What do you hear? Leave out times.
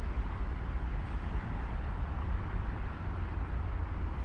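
Steady low rumble of distant road traffic.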